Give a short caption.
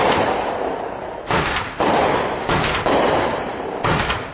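Legend 'Screw Face' 25-shot consumer firework cake firing shot after shot.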